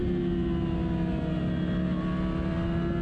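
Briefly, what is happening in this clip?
A 2007 Yamaha R6's 600 cc inline-four motorcycle engine running hard on a race track.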